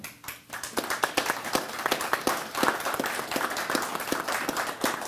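A small group applauding: scattered claps that build within about a second to steady clapping.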